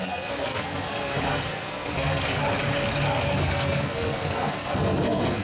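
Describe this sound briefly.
Peterbilt 520 garbage truck running at low speed, its engine steady.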